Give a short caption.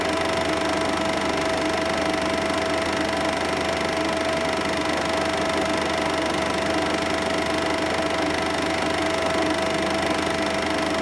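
Cine film projector running: a steady mechanical whir with a constant hum.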